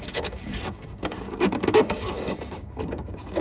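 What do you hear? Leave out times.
Hands handling the rubber dust cover and bulb socket at the back of a car headlight.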